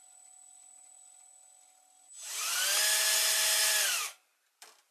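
Brushed electric motor of a scale model excavator, with a finned radiator and cooling fan, idling with a faint whine, then spinning up about two seconds in to a loud, steady whine that winds down after about two seconds. A short knock follows near the end.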